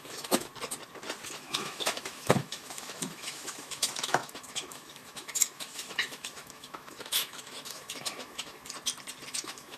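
Small table sounds of peeling and eating fresh bamboo shoots: scattered quiet clicks, crackles and rustles of husk being torn and chewed, with a soft thump about two seconds in.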